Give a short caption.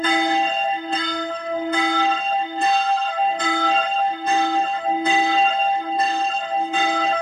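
The third bell of a church peal rung on its own.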